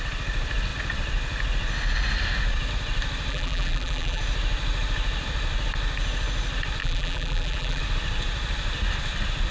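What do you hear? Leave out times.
Yamaha Xmax 300 scooter's single-cylinder engine running as it rolls slowly along a wet road.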